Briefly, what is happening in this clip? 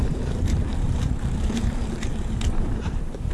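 Wind buffeting a handlebar-mounted action camera and mountain-bike tyres rumbling over a concrete skatepark while riding, with small knocks and rattles from the bike over the bumps.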